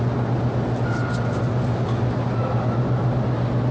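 Steady low hum over a dense, even wash of room noise, with a few faint rustles about a second in.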